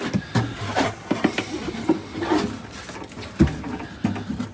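Acoustic guitar body being handled and shifted on a padded workbench: scattered light knocks and rubbing against the wooden body, with one firmer thump about three and a half seconds in.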